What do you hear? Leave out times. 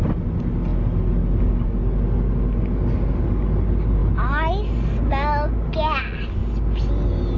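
Steady low rumble of road and engine noise inside a moving car's cabin.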